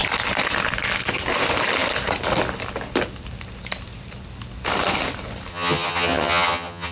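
Plastic snack wrapper crinkling as it is handled: a stretch of crackling, a pause of nearly two seconds, then two shorter bursts.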